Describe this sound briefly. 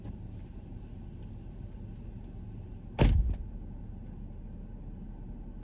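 Steady low rumble of a car.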